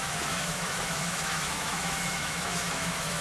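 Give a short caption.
Grated-onion sauce simmering in a frying pan as it reduces in the meat juices, stirred with a spatula: a steady bubbling hiss over a steady low hum.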